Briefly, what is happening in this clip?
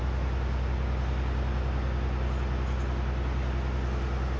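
Steady, unchanging low machine drone with a hiss over it.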